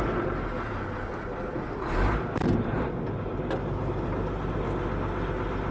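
Truck engine idling steadily just after starting, with a short loud burst about two and a half seconds in and a small click about a second later.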